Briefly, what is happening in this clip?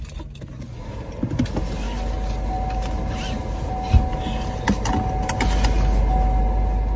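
Sounds inside a car: a seatbelt is drawn across and buckled.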